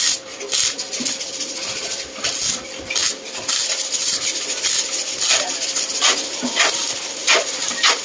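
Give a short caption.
A hand tool rasping against steel in irregular short strokes, over a faint steady hum.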